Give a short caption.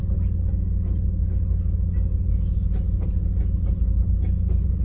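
Tank cars of a slow freight train rolling past.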